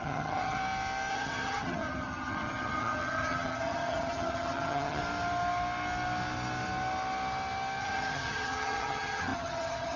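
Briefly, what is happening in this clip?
Ferrari FF's naturally aspirated V12 on a dyno run, heard through a catless downpipe and mid X-pipe exhaust on a Stage 2 tune. The engine pulls at full throttle, its pitch climbing steadily.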